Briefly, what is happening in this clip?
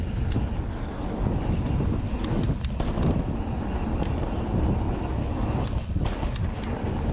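Mountain bike riding a dirt trail: steady rumble of tyres and wind rush on the GoPro's microphone, with scattered clicks and knocks from the bike rattling over rough ground.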